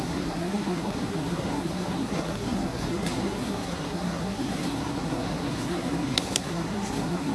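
A vehicle engine idling with a steady low hum, with a few faint clicks in the second half.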